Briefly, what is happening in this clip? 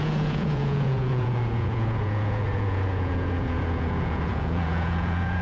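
Single-seat open-wheel race car's engine, heard onboard, running hard with no gaps.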